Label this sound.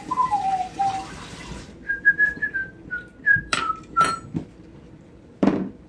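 whistling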